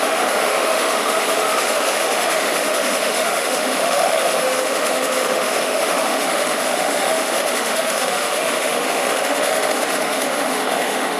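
Loud arena crowd cheering a goal, with a steady goal horn sounding over it.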